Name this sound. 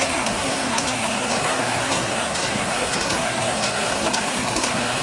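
hummingbird chick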